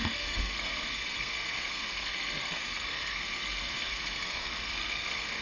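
Steady rushing hiss of a waterfall pouring down a rock cliff, with a few low thumps in the first second.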